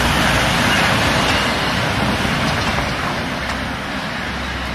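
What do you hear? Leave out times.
Road traffic.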